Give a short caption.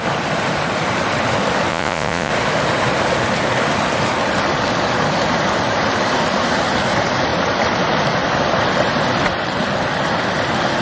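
Small rocky trout stream rushing over a shallow riffle: a steady wash of running water.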